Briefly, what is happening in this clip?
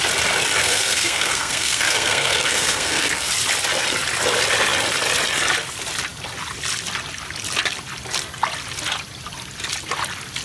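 A stream of water running steadily into a large metal basin of red chilies, a constant rush as hands turn the chilies in it. After the water stops, uneven splashing and sloshing as the wet chilies are lifted out by hand.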